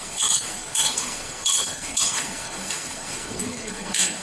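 A metal spoon clinking against the side of a pressure cooker while mashing cooked yam: five faint, sharp clinks, mostly about half a second apart, with a longer gap before the last.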